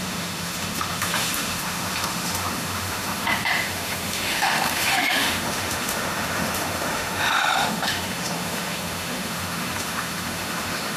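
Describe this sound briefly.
Bajra-flour vadas deep-frying in hot oil in an iron kadai turned down to a low flame: a steady, fairly soft sizzle and bubbling, with a few brief louder sounds as more vadas go into the oil.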